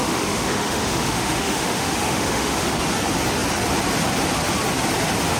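Swollen river rushing through rapids over rocks: a steady, even wash of white water, the river running high with the dam opened after rain.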